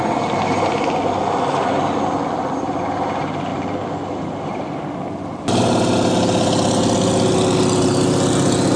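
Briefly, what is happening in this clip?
Aircraft engines during a departure.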